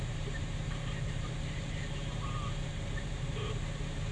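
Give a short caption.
Diesel engine of a Caterpillar 6020B hydraulic mining shovel running at a steady, deep drone while the machine works its bucket.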